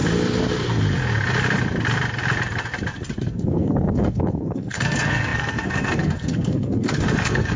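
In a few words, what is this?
snowmobile engine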